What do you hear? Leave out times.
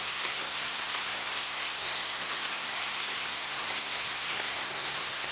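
Steady rainfall: an even hiss of rain, with now and then a sharper single drop tick.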